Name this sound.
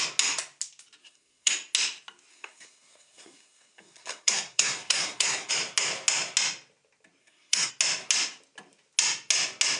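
hammer and chisel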